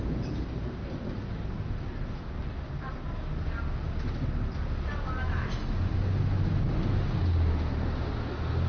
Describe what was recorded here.
In the street, in front of the store, Thunder, Traffic Sound